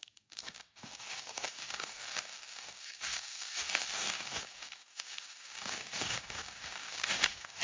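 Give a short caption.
Crinkling of clear plastic sleeves and a paper bag as they are handled and unwrapped.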